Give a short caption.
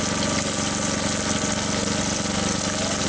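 Bacon and sliced sausage sizzling on a Blackstone flat-top griddle, a steady hiss, over a steady low engine-like hum.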